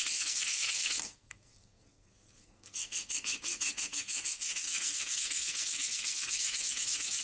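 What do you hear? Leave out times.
Sandpaper rubbed by hand in rapid back-and-forth strokes over the metal head of an old sugar breaker (chipping hammer), sanding off rust: a steady, hissing scrub.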